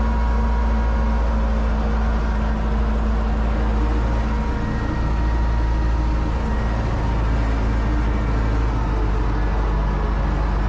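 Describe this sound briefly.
UTB Universal U650 tractor's four-cylinder diesel engine running steadily while pulling a corn planter across the field, heard from inside the tractor's cab.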